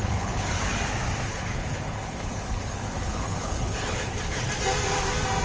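Road traffic passing close by, then from about three and a half seconds in car horns honking in long steady blasts with short breaks, drivers answering a roadside 'honk' banner.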